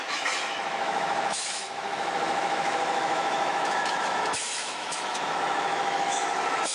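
BG60A-6C automatic cup fill-seal-cut machine running with a steady mechanical hum, broken three times by short hisses as it cycles. The machine works by pneumatic interval operation, so the hisses are compressed air from its cylinders.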